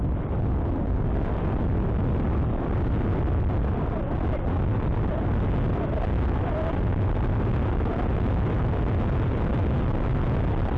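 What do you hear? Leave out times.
Loud, steady wind rumble and rush buffeting the microphone, unbroken throughout.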